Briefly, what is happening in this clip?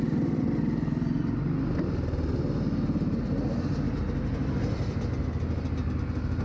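Dirt bike engine running steadily at low revs close to the microphone while the bike is ridden slowly.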